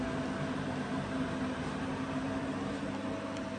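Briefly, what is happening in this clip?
Downdraft kitchen extractor fan running at a steady hum with a few fixed tones.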